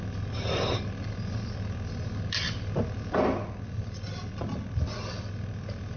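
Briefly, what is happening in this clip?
Steady low hum from a running kitchen appliance.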